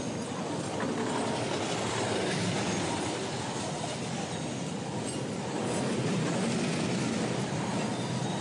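Double-stack intermodal freight train's well cars rolling past, steel wheels on the rails giving a steady rumble that swells twice.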